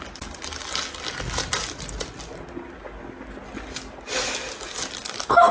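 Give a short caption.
Plastic parcel packaging crinkling and rustling as it is handled and cut open with scissors, with scattered small clicks and snips.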